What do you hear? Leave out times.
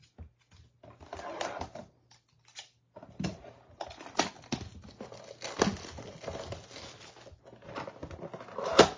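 Cardboard trading-card blaster box being torn open by hand: irregular tearing, rustling and sharp clicks of the card stock as the flaps are pulled back.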